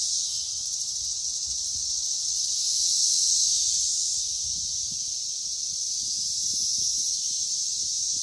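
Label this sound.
cicada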